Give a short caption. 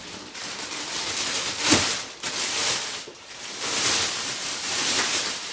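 Clear plastic shipping bag crinkling and rustling in swells as it is pulled and handled around a drum.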